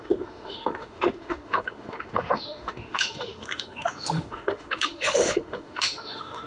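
Close-miked chewing of a mouthful of rice and beef innards curry, with wet mouth smacks and many short, sharp clicks at an irregular pace.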